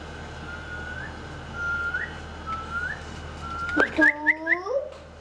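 A series of short whistled notes, each held briefly then flicked upward at the end, about one a second; near the end a lower sliding call with several layers overlaps a few quick rising chirps.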